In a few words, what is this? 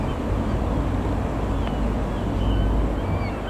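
light aircraft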